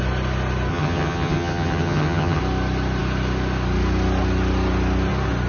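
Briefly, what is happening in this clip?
Kato 107 HT tracked carrier's engine running steadily. Its note shifts several times while the high-tip skip is lowered and the machine starts to move.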